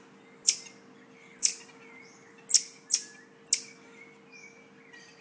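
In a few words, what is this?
marmoset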